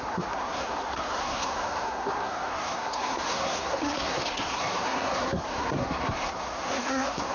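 Honeybees buzzing around an opened hive in a steady, even hum, with a few light knocks along the way.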